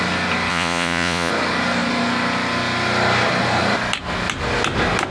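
A steady engine hum, then a few sharp hammer taps near the end.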